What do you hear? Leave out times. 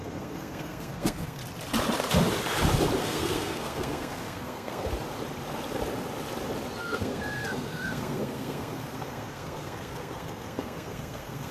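Storm-swollen creek rushing steadily.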